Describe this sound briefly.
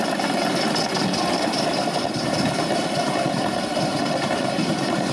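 Model trains running on metal track, a steady rumble of wheels on rail that grows a little louder as they pass close by.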